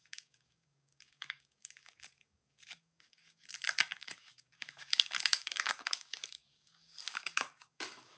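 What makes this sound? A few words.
paper wrapper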